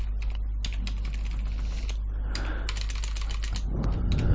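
Computer keyboard keys tapped in several short, quick runs while text is deleted and edited, over a steady low hum.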